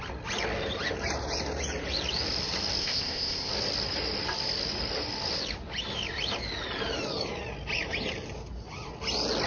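Delta Villain IFS radio-controlled car's electric motor and gears whining as it drives on asphalt. A high whine holds steady for a few seconds, falls away in several sweeps as the car slows, then rises to its loudest as the car passes close by near the end.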